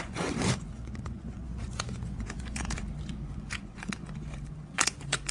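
9 mm plastic strapping band clicking and rustling as a strip is threaded and pulled through a woven piece by hand: scattered sharp clicks, a short scraping swish just under half a second in, and another cluster of clicks about four and a half seconds in.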